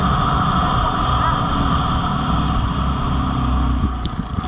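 Dirt bike engine running steadily under way, mixed with wind rush on the camera mic. Near the end the engine note drops and a few sharp knocks come through.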